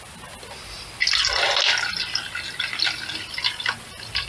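Copper-and-vinegar solution poured from a can into a paper coffee filter in a plastic pour-over cone: a short splashing pour about a second in, then scattered drips falling through into the plastic tub below.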